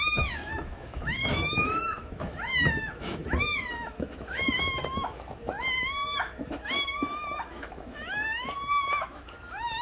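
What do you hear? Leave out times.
Newborn puppy crying.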